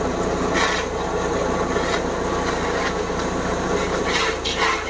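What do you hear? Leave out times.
Grass chopper machine running steadily while chopping sugarcane stalks: a constant engine drone with irregular crackling cuts as the cane passes through the blades. The engine runs at an easy, moderate throttle setting.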